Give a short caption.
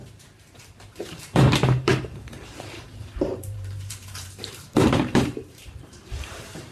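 Plastic water bottle being flipped and landing on a table.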